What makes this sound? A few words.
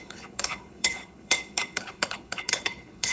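spoon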